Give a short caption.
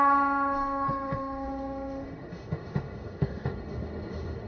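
Budd RDC railcar's horn sounding a chord in four blasts, long, long, short, long: the standard grade-crossing signal. After the horn stops, the wheels click faintly over the rail joints as the cars roll past.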